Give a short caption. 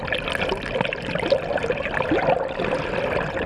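Water rushing and splashing along a kayak's hull, heard close to the water line as a dense, continuous wash with small crackling splashes throughout.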